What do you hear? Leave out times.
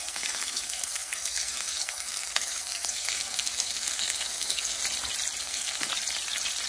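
Smoked sausages frying in hot oil in a skillet: a steady, dense crackling sizzle.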